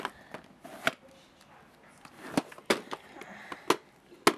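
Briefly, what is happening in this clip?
Plastic VHS tape cases being handled, picked up and set down on a carpet: a string of irregular sharp clacks and knocks.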